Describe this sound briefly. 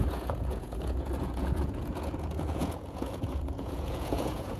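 Crinkling and rustling of tissue paper wrapping inside a cardboard shoebox as it is folded back and the shoes are handled.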